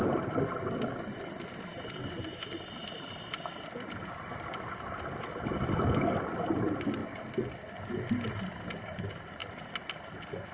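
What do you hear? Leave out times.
A scuba diver breathing through a regulator underwater.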